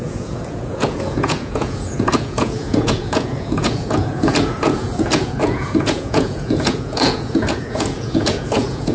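Homemade PVC hydraulic bottle jack being pumped by its handle under a load of bricks: a faint, irregular run of clicks and ticks from the pump stroke, with one sharper click about six and a half seconds in.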